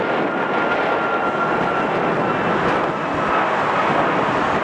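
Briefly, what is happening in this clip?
Boeing 737 MAX jet airliner climbing out after takeoff, its CFM LEAP-1B turbofans running: a loud, steady jet roar with a faint whine that slowly falls in pitch as the plane passes.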